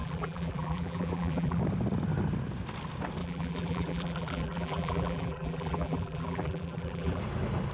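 Motorcycle engine running steadily under way, with wind noise on the microphone. Occasional short knocks and rattles come from riding over the rough road surface.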